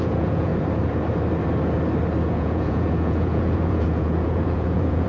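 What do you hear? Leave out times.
Airbus A319 cabin noise in flight, heard at a window seat beside the wing: a steady rush of airflow and the IAE V2522-A5 turbofan's drone over a strong low hum.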